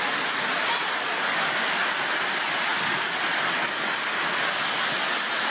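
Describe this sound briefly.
Severe thunderstorm downpour of heavy rain and hail, falling as a steady, dense wash of noise, with water pouring off the veranda roof edge.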